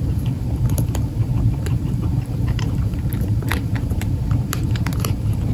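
Guinea pig chewing a hard Oxbow Vitamin C cookie: faint, irregular crisp crunches, coming closer together past the halfway point, over a low steady hum.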